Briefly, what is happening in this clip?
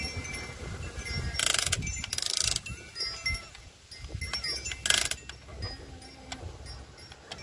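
Electric motors and gearboxes of a 1/16-scale RC excavator whirring in short bursts as the boom and bucket move.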